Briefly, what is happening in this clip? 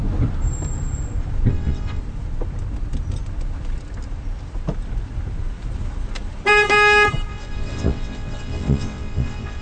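Low steady engine and road rumble heard from inside a moving car.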